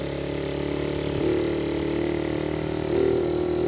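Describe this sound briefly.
Small motorcycle engine running as it rides along, its note rising and falling with the throttle.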